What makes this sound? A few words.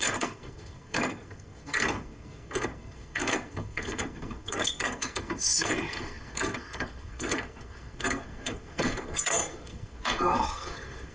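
pipe wrench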